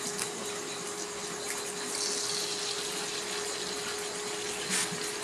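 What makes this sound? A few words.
cooking pot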